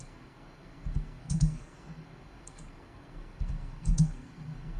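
Computer mouse clicking about nine times, faint and sharp, several of them in quick double clicks, as guidelines are placed in a 3D modelling program.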